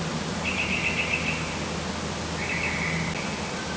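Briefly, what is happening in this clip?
A small animal calling.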